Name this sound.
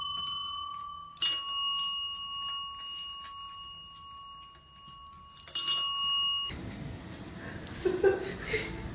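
service bell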